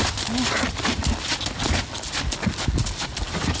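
A horse trotting on a gravel arena surface, its hoofbeats falling in a steady rhythm.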